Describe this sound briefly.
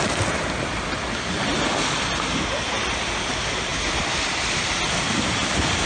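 Small waves breaking on a pebble shore, with wind buffeting the microphone.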